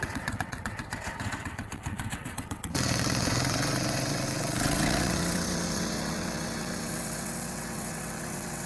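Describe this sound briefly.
Petrol engine of a portable bandsaw sawmill putters at low speed.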